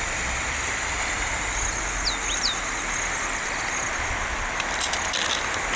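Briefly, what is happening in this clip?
Footsteps crunching on the loose stone ballast of a railway track, irregular steps with a couple of pauses, over a steady background hiss.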